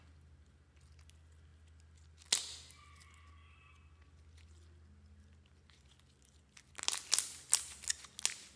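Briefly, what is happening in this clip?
Glossy slime being squished and stretched by hand.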